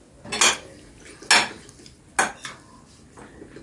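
Cutlery clinking against china dinner plates during a meal: three sharp clinks about a second apart, then a fainter one.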